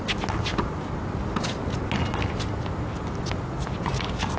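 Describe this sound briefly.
Basketball bouncing on a hard outdoor court: runs of dribbling and single bounces, coming irregularly throughout.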